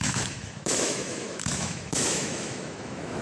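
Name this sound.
fireworks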